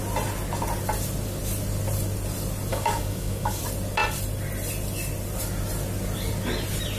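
Wooden spatula stirring and scraping grated coconut around a nonstick pan, with a few sharp knocks of the spatula against the pan, the loudest about two and a half and four seconds in. A steady low hum runs underneath.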